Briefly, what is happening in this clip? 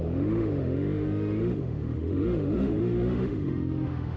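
Single-cylinder four-stroke sport quad engine running hard, revs rising and falling over and over as the throttle goes on and off through a whooped-out track.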